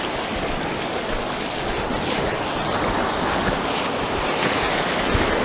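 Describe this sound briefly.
Ocean surf washing and breaking in the shallows, a steady rush of water, with wind buffeting the microphone.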